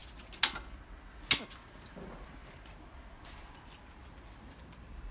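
Click-type torque wrench set to 65 Nm clicking twice, about a second apart, as cylinder head bolts reach torque, followed by a few faint ticks.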